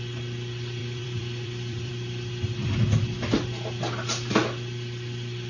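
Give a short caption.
A steady low electrical hum from kitchen appliances.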